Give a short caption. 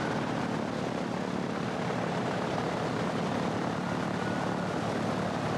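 Boeing B-29 Superfortress taxiing on its two inboard radial engines, its outboard engines shut down, giving a steady loud propeller and engine drone.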